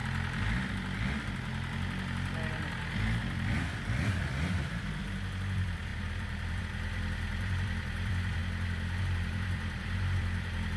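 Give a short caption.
BMW M1000RR's 999 cc inline-four running on an Akrapovic exhaust system. It idles steadily.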